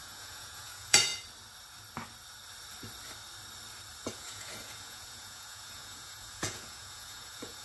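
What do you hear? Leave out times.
Metal kitchen utensils clinking against dishes.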